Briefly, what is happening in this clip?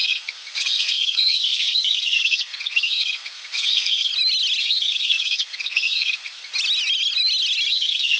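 Lesser whistling ducks calling.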